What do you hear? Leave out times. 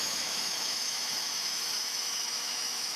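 A steady high-pitched hiss and whine.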